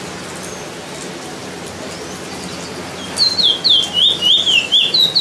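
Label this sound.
seed finch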